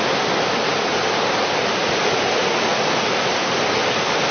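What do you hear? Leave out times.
Fast water of a rocky trout stream rushing over stones in a steady, even roar of noise.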